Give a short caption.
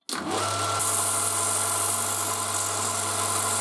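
A series of separate metalworking sounds.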